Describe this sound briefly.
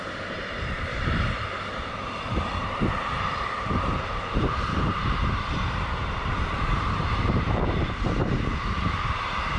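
Hydroelectric power station machinery running.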